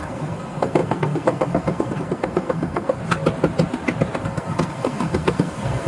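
Small cobbler's hammer tapping quickly on a leather chappal resting on a stone block, several sharp taps a second. It starts about half a second in and stops near the end, over a low steady hum.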